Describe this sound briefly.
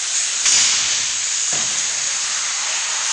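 Ice hockey play on an indoor rink: a steady hiss of skate blades on the ice, broken by several sharp clacks of sticks and puck.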